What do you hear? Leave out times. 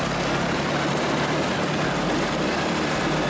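Dune buggy engine running as it drives along, a steady low drone under an even rushing noise, heard from the seat of the open buggy.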